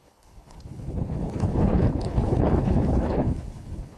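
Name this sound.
wind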